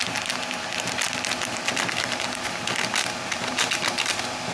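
Irregular light clicks and crackles of kitchen utensils being handled while spices are added to a dish, over a faint steady hum. The clicks bunch up a little after half a second in, and again in the second half.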